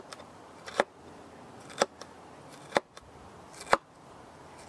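A knife slicing a red bell pepper into slivers on a wooden cutting board, the blade knocking down onto the wood about once a second.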